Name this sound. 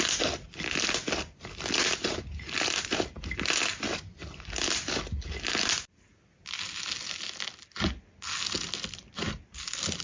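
slime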